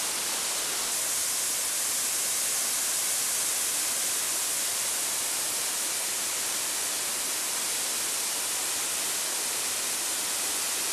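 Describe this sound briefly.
Waterfall about 30 m high pouring onto rocks: a steady, even rush of falling water.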